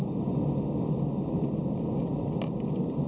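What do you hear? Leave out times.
Airbus A320 cabin noise with the engines at idle: a steady low rumble with a constant hum, heard from inside the cabin.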